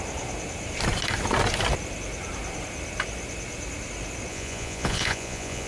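A few small clicks and rattles in short clusters, about half a second in and again near the end, over a faint steady hiss.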